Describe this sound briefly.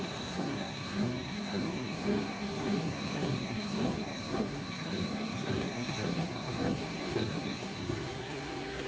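Muffler-making machine running.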